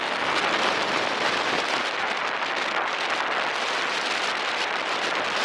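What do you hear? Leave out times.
Steady rushing wind over the microphone from riding along at speed, an even hiss with no distinct engine note.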